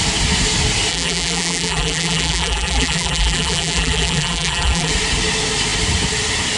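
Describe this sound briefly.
Bulleid Battle of Britain class steam locomotive 34067 Tangmere standing with steam hissing steadily, over an uneven low rumble.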